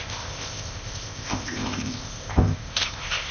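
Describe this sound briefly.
Samosas deep-frying in a wide kadai of hot oil, a steady sizzle with a few sharp clicks scattered through it.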